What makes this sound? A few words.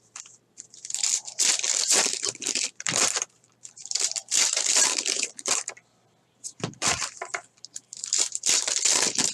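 card pack wrapper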